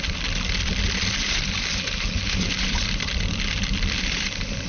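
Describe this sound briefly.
Wind rush and buffeting on a bicycle-mounted action camera's microphone at road speed, over the steady rumble and crackle of tyres rolling on packed gravel.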